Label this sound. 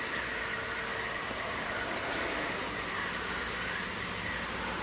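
bird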